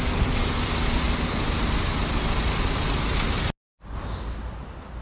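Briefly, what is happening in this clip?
A train passing close by.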